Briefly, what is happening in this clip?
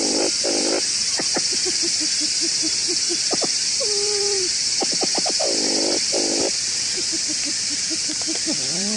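A steady, high-pitched chorus of insects droning without a break. Beneath it come repeated lower clicking rattles and a few short rising squeaky calls from an unidentified animal.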